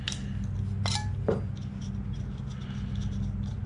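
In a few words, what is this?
wrench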